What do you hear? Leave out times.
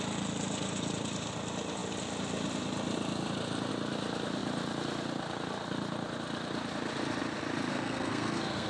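Chaff cutter chopping green maize for fodder and blowing the chopped stalks out through its delivery chute.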